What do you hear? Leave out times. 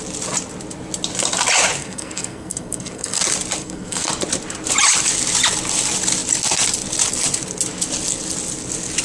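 Glad ClingWrap plastic film being pulled, torn and stretched over a plastic bowl, in scattered bursts of crackling and crinkling as it is pressed down around the rim.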